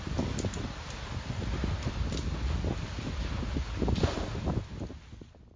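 Low, steady roar of a lava fountain at a Kilauea fissure, with wind rushing over the microphone and a few sharp crackles; it fades away about four and a half seconds in.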